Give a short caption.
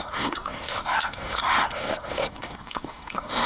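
Close-up eating noises from people biting into and chewing cooked fish: irregular smacking, clicks and short breathy rushes.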